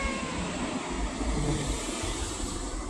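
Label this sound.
cat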